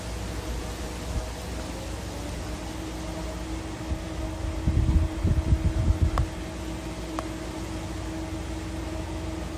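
Wind buffeting a phone's microphone outdoors: a steady low rumble that swells into stronger gusts about halfway through. A couple of faint clicks follow the gusts.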